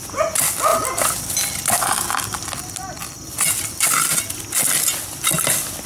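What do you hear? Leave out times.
Repeated chopping strikes.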